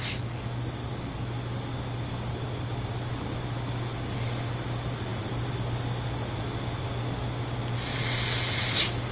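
A steady low hum, with one sharp click about four seconds in as a mini double-pole double-throw toggle switch is flipped to test a Tortoise switch machine.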